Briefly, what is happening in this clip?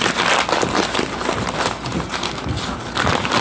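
Brown kraft packing paper crumpling and crinkling in four or so separate spells as it is handled and pulled out of a shipping box.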